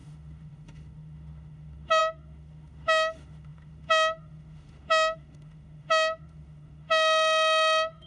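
Race committee horn sounding five short blasts about a second apart, then one long blast lasting about a second: the pattern of a dinghy race start countdown ending on the start signal.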